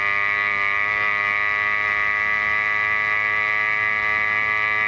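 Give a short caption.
C-class racing hydroplane's engine running at high revs while the boat is underway, a loud, steady drone.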